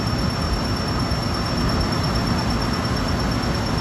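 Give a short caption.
CNC vertical turret lathe turning a large forged ring: the table spinning, the insert cutting and coolant spraying over the work in a steady mechanical wash.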